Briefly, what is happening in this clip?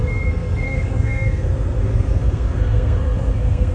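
A vehicle's reversing alarm beeping steadily at a high pitch over a loud, steady low rumble and hum.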